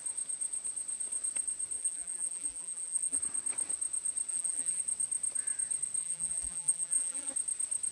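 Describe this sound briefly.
An insect trilling steadily on one high pitch, pulsing rapidly and evenly.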